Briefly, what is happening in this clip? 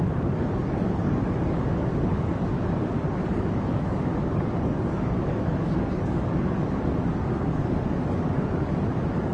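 Airplane cabin interior noise: a steady, even low rush with nothing standing out and no changes.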